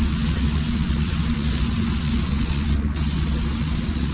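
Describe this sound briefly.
Steady hiss of a SATA Jet 5000 RP spray gun with a 1.3 mm nozzle spraying paint, over the constant low rumble of the paint booth's airflow.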